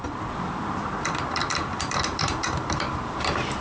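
Metal locking knob of a Veritas router plane being screwed tight by hand after the blade depth is set, giving a run of small sharp clicks. The clicks start about a second in, come thickly for a second and a half, and a few more follow near the end.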